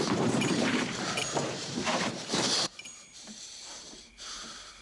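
Loud scuffle as a man is wrestled down onto a wooden bar: thick commotion full of knocks, which cuts off about two and a half seconds in to a much quieter stretch with faint breathing and rustling.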